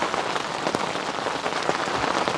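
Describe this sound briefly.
Heavy rain falling on a camping shelter, a steady, even hiss of drops.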